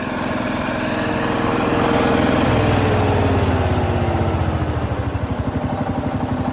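Single-cylinder diesel engine of a 1960 John Deere Lanz D2816 tractor running at full throttle, then slowing in pitch about halfway through. It settles into a slower, even beat of single firing strokes, the setting for half throttle.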